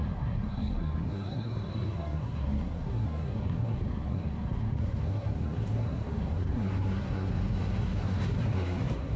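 Steady low rumble of city street traffic, with a few faint light ticks near the end.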